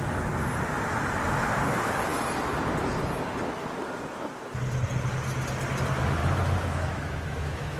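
V8 car engines running as cars cruise slowly past, a two-tone 1955 Chevrolet and a modern Dodge Challenger among them, with road and tyre noise swelling as they go by. About four and a half seconds in, the sound breaks off suddenly and gives way to a steadier, deeper engine note.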